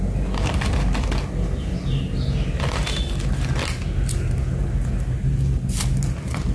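Crinkling and sharp clicks of cellophane-wrapped sticker packs and a plastic blister tray being handled, a scattered handful of crackles over a steady low background rumble.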